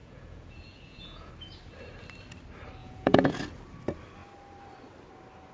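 BMX handlebars being set down on dirt ground: a short clatter about three seconds in, then a single knock about half a second later.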